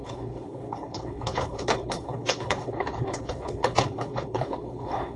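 Plastic food container being handled: irregular clicks and taps of the plastic and its lid, a few a second, over a steady low hum.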